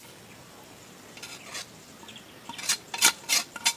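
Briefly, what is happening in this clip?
Food sizzling in a pan.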